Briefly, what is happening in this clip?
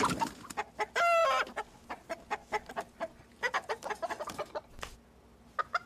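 A chicken clucking in short separate notes, with two longer, drawn-out squawking calls.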